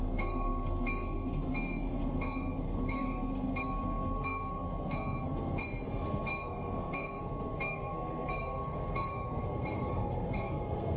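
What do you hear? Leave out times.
An EMD GP7 diesel locomotive rolls slowly past at close range, its engine rumbling.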